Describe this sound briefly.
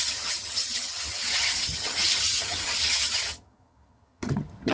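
Compressed-air blow gun hissing as dirt is blown off a dismantled chainsaw and its bar. The hiss comes in long blasts that weaken, break off and restart several times.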